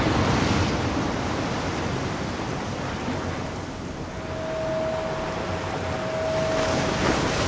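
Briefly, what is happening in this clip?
Ocean surf breaking and washing in.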